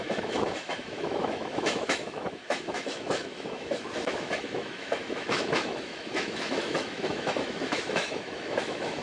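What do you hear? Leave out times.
Passenger train coaches running along the rails, heard from aboard: a steady rush of wheels on track with irregular clickety-clack of rail joints.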